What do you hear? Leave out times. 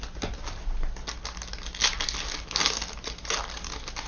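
Foil trading-card pack wrappers crinkling and tearing as they are opened by hand, in irregular bursts.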